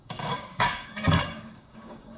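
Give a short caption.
A white plastic spoon stirring noodles into a pot of boiling broth and scraping them off a metal baking sheet.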